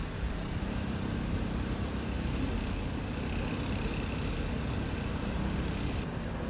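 Steady low engine hum, like idling vehicles, over outdoor street noise.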